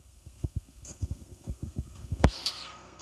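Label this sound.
wind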